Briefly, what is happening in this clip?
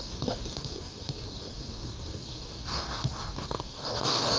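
Pen working on squared notebook paper: scattered light clicks and taps, with short scratchy strokes.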